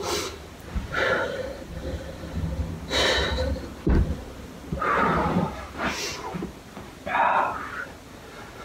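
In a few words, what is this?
breathing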